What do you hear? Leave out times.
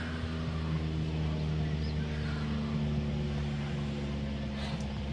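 A motor vehicle's engine running steadily with a low hum, its pitch holding level. A few short high chirps come in over it.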